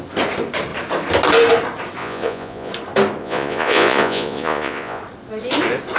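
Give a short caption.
Foosball table in play: a run of sharp clacks and knocks as the rod men strike the ball and the rods hit the table's bumpers.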